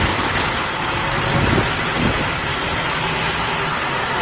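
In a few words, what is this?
diesel engine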